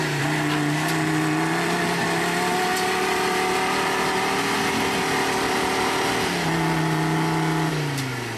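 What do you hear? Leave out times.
GAZ-69 4x4's engine under off-road load.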